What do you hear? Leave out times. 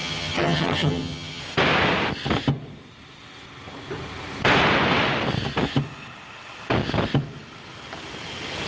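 Pneumatic cable insulation cutting machine cycling.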